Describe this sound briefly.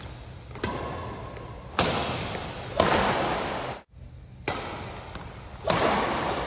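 Badminton rackets striking a shuttlecock in a rally.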